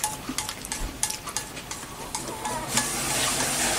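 Chopsticks tapping and scraping against a ceramic bowl while eating, a run of small light clicks. A steady hiss comes in about three seconds in.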